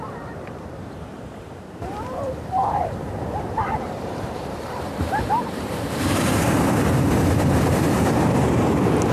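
Ocean surf breaking on the rocks below, a steady wash that swells noticeably louder about five and a half seconds in as a wave comes in.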